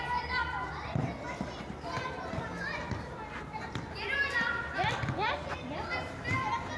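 Children shouting and calling out during a football game, with several sharp thuds of the ball being struck, the loudest about a second in.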